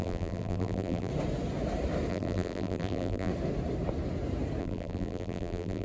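Vintage New York City subway trains moving through an open-air station: a steady, loud rumble of steel wheels on the rails.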